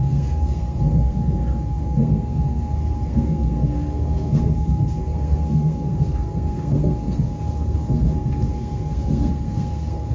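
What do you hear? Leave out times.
Interior running noise of an MCC Lastochka (Siemens Desiro ES2G) electric train at speed: a steady low rumble of wheels on rail with a constant thin whine.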